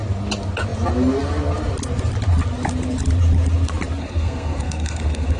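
Scattered light clicks and taps of fingers handling a laptop LCD panel and pressing at its display-cable connector, over a steady low hum.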